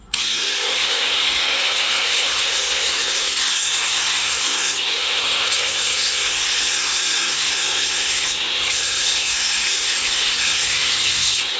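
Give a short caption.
A power tool cutting through a weld in steel, its motor pitch sagging and recovering several times as it bites.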